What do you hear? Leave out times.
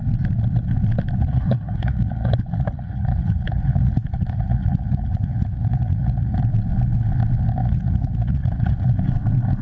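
Wind buffeting the camera microphone and the rumble of a mountain bike rolling fast over a dirt forest trail, with scattered knocks and rattles from bumps.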